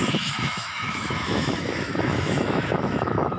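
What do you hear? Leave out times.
Engines of off-road 4x4 vehicles running and revving as they climb over a dirt mound. The sound is loud and dense, easing off briefly a few times.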